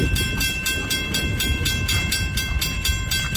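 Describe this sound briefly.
Freight train of covered hopper cars rolling past with a low rumble.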